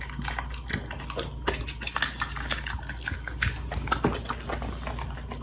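Siberian husky licking and picking up spilled food from the floor: a run of faint, irregular small clicks and mouth smacks.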